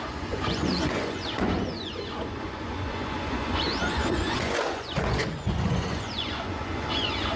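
Boston Dynamics Atlas humanoid robot moving and jumping: its hydraulic actuators whine in high glides that rise and fall, with several knocks as it lands and pushes off.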